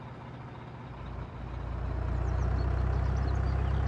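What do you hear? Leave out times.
Truck engine running.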